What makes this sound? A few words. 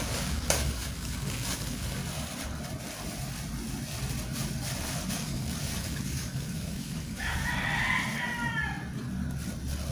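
rooster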